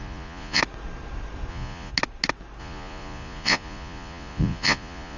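Computer mouse button clicking: five sharp, separate clicks, two of them close together like a double click.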